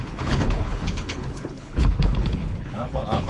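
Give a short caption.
Indistinct talk among people on a fishing boat at sea, over a steady low hum.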